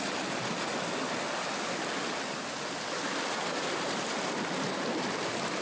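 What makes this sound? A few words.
sea waves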